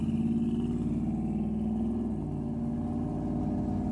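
Vehicle engine running loudly with a steady pitch that dips a little about halfway through and climbs again near the end, as traffic moves off.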